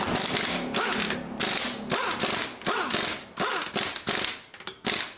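Cordless impact wrench run on a car's wheel lug nuts to tighten them: a long hammering run, then a string of short bursts about two a second.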